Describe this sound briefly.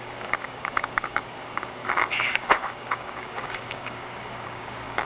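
A cat chewing and tugging at a crocheted yarn blanket: irregular runs of small clicks and rustles from its teeth working the yarn, over a steady low hum.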